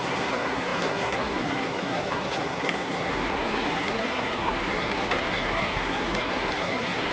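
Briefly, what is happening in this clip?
Heavy low-loader lorry passing slowly close by: a steady hiss of engine and road noise.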